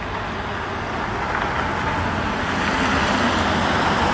Sound effects > Vehicles
A car passing by in Tampere, Finland. Recorded on an iPhone 16's built-in microphone. This clip is recorded for the COMP.SGN.120 Introduction to Audio and Speech Processing course project work in Tampere University.